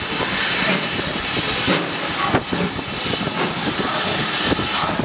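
GWR Prairie tank steam locomotive, No. 5199, moving slowly along the platform with its coaches, giving off a steady hiss of steam with irregular knocks.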